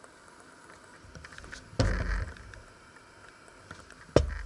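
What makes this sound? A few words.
thump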